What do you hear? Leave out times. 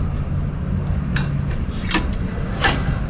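Small metal and plastic parts clicking and clinking as a lawn mower carburetor is fitted back together by hand.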